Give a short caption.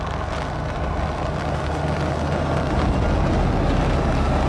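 Heavy lorries driving past one after another on a wet road, diesel engines running under tyre hiss: a Volvo FH tractor unit first.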